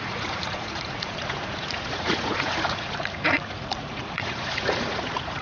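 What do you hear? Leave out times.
Small lake waves lapping and gurgling against a rocky, pebbly shore, with a little wind on the microphone and a few sharp clicks.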